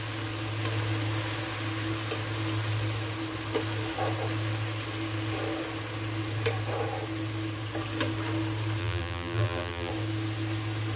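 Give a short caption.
Chicken feet sizzling steadily in a pan as adobo cooks, with a few sharp clicks of a utensil against the pan.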